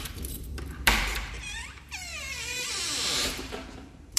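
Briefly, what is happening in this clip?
Keys jangling and clicking in a door lock.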